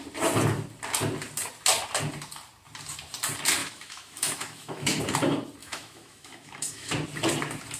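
Crinkly packaging rustling and crackling in the hands as it is worked open with a screwdriver stabbed through it, in irregular bursts of crackles and taps with short quiet gaps.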